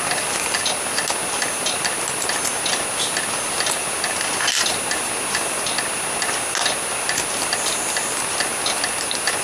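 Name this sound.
screwdriver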